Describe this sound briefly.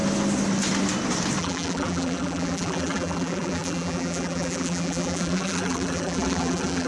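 Interior sound of a MAN 18.240 Enviro 300 single-deck bus under way: its six-cylinder diesel engine running steadily, its note shifting now and then with road speed, over road noise and clicking body rattles.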